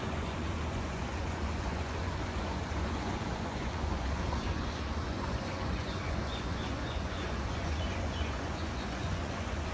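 Steady outdoor city ambience: a continuous low rumble under an even hiss, with a few faint high chirps from a small bird about four and a half to five and a half seconds in.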